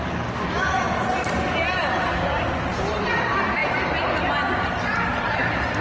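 Indistinct voices talking in a large, echoing hall, with one sharp click about one and a half seconds in.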